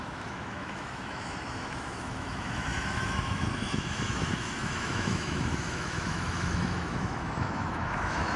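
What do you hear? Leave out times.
Air Canada Airbus A330-300 on final approach, its twin Rolls-Royce Trent 700 turbofans growing louder as the jet comes closer.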